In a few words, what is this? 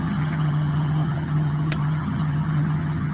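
vehicle engine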